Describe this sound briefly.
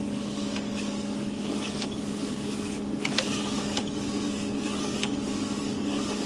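Pangoo Jet A3 UV flatbed printer running a print job.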